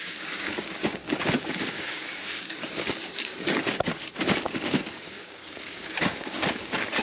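Gravel bike riding over rocks: tyres crunching, with frequent irregular sharp knocks and rattles from the bike over a steady rush of noise.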